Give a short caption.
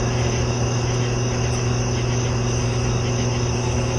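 Crickets chirping in a steady, continuous night chorus.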